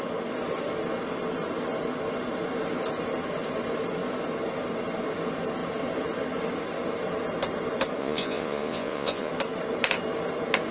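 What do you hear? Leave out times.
Hand hammer striking a hot quarter-inch round steel bar on a steel block anvil.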